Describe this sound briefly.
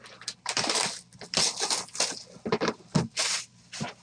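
Cardboard packaging being handled and torn open: a run of scraping, rustling and tearing strokes as a Panini Flawless box's silver briefcase is slid out of its cardboard outer box, with a couple of sharp knocks of the case against the table.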